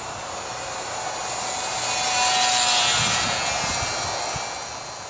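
E-flite UMX PT-17 Stearman ultra-micro biplane's small electric motor and propeller whining in flight as it makes a low pass. The whine builds to a peak about two and a half seconds in and then fades away.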